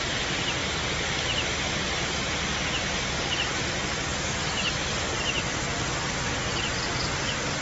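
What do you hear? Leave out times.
A steady hiss of outdoor ambience with small animal chirps.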